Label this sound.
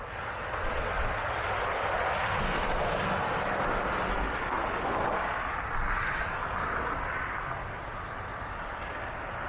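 vehicle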